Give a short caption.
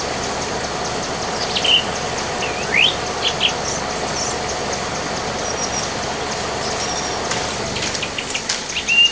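Forest birds chirping and calling in short scattered notes over a steady background hiss.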